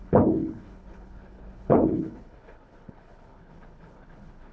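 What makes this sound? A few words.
car roof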